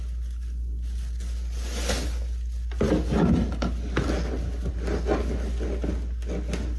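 Plastic litter scoop digging and scraping through granular cat litter in a plastic litter box, the grains rattling and sifting off the scoop in a series of short, irregular bursts, loudest a little over two and a half seconds in.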